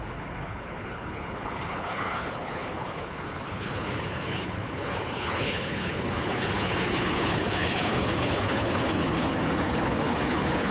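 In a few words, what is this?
jet airliner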